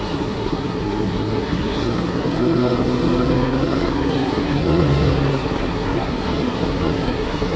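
Motorcycle engine running at a steady riding speed, a low engine hum under a constant rush of wind noise over the microphone.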